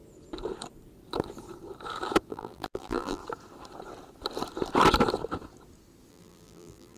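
Camera handling noise: a string of scrapes, knocks and rustles as the handheld camera is moved and rubbed against a jacket, loudest about four and a half seconds in, stopping about five seconds in.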